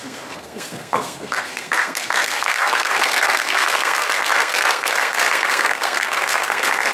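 Audience applauding: a few scattered claps at first, then dense clapping about one and a half seconds in that keeps going.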